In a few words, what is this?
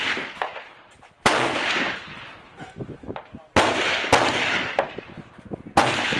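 rifle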